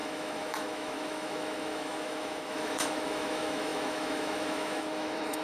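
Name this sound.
TIG welder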